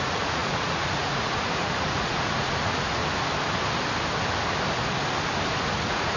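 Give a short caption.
Steady rushing of the Dynjandisá river's cascades and rapids below Dynjandi waterfall in Iceland, an even, unbroken wash of falling and churning water.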